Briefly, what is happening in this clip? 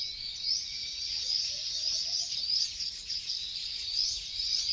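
Baya weaver birds chattering.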